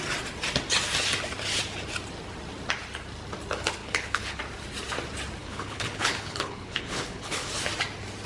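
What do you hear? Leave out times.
Paper rustling as the tags, note cards and thick pages of a chunky handmade junk journal are handled and turned.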